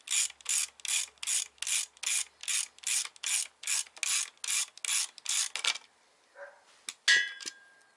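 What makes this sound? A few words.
ratchet wrench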